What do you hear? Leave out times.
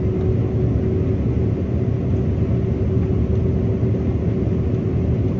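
Combine harvester running steadily while harvesting corn, heard inside the cab: a low, even drone with a steady whine above it.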